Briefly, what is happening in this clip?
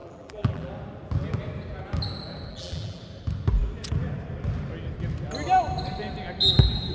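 Basketball bouncing on a hardwood gym floor over a low murmur of distant voices.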